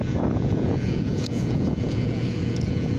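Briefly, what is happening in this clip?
Steady low drone of aircraft engines, with wind buffeting the microphone.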